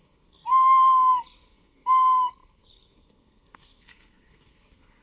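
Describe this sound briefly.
Tin whistle blown through the nose: three notes at the same pitch.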